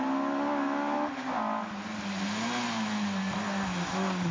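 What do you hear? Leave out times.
Honda Civic hatchback rally car driven hard.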